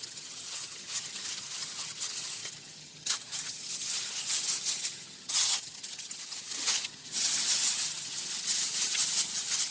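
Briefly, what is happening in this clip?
Thin plastic carrier bag crinkling and rustling in irregular bursts as it is handled.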